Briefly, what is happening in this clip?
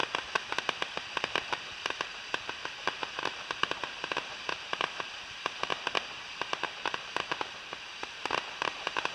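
Fireworks finale: a continuous dense crackle of many sharp pops over a steady hiss.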